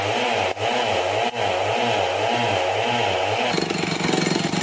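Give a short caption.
Stihl chainsaw engine running continuously, its pitch wavering up and down, with a few brief rises in revs.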